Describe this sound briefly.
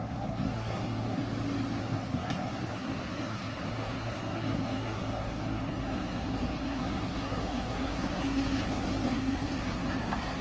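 Caterpillar hydraulic excavator's diesel engine running steadily under load.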